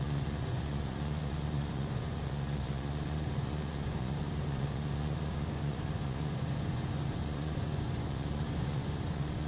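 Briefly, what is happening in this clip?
Aircraft engine droning steadily and evenly, heard from inside the cabin.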